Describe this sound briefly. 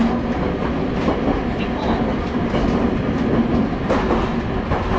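Hankai Tramway Mo 161's nose-suspended traction motors whining and rising in pitch as the 1928-built tram accelerates.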